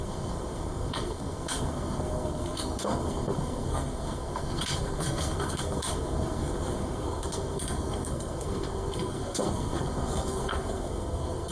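Irregular small clicks and taps of metal hardware being handled as a screw, spring and wing nut are fitted at a corner of a 3D printer's heat bed, with a few louder clicks, over a faint steady hum.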